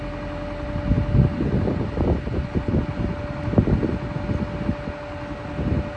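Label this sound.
truck engine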